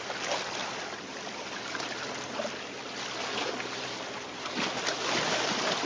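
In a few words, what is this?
boat engine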